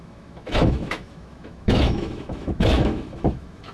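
Someone banging on a closed interior door: about four heavy blows, roughly a second apart, each with a short rattle after it.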